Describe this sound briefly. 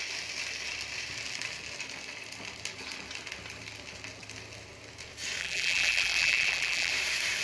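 Spoonfuls of rice batter with shredded bamboo shoot landing in hot mustard oil on a tawa.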